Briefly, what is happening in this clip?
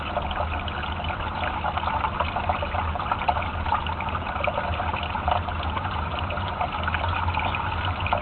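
Steady trickling of running water, with a faint low hum underneath.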